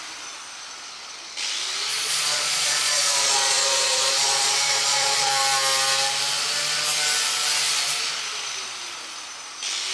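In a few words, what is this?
power tool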